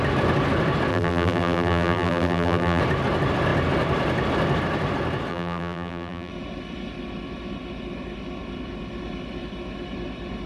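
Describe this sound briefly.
Kolomna 5D49 V16 diesel engine of a BR232 'Ludmilla' locomotive running steadily, heard loud and close from inside the engine room, with steady high tones over the engine's dense clatter.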